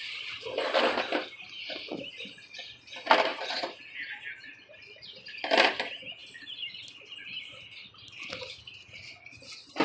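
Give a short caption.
Scattered rustles, knocks and clicks from the camera and work being handled and moved about, with faint bird chirping in the background.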